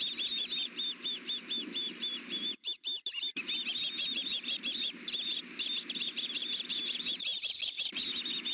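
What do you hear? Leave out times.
Juvenile ospreys food-begging.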